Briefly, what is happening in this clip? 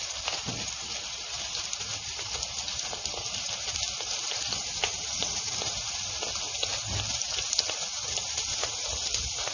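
Diamonds of leavened gnocco fritto dough deep-frying in peanut oil at about 165 °C: a steady high sizzle with scattered small crackles as the dough puffs up.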